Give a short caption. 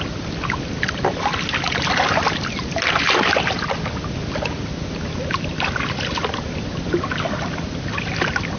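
Gloved hands sloshing and splashing in shallow muddy water, groping for snails.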